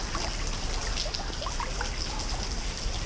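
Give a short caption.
Stream water running steadily around the wading angler, with trickling and small splashes over a low rumble of the current.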